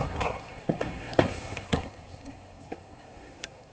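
Footsteps on the metal steps of a stopped escalator, a few steps about half a second apart that die away after about two seconds into a couple of faint ticks.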